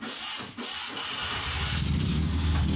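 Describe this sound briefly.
Fiat 126's small air-cooled two-cylinder 650cc engine running and revving.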